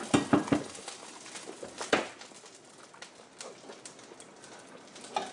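Metal fork clinking against a ceramic bowl of scrambled eggs: three quick clinks near the start and a sharper one about one and a half seconds in.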